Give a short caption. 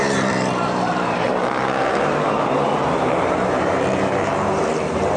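Junior speedway motorcycle engines running hard in a race, with a high, continuous engine note.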